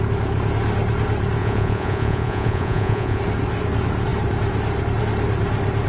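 Farm tractor's diesel engine running steadily at a constant throttle while the tractor drives along a dirt road, heard from the driver's seat.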